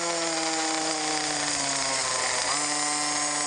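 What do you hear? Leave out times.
Racing kart engine heard on board at race pace, its pitch dropping for the corners and climbing again on the straights.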